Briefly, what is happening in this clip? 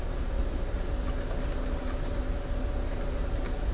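Computer keyboard keys clicking in short, scattered runs over a steady low electrical hum.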